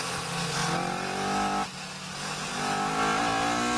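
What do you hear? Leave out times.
Caterham R400's four-cylinder engine, heard from the open cockpit at racing speed, climbing in pitch under full throttle.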